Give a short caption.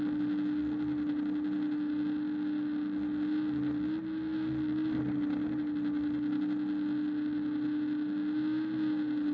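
Engine of a heavy machine running steadily at high speed, holding one pitch with small brief rises and a couple of short dips under load.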